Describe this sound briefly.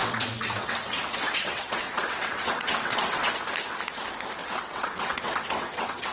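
Audience applauding.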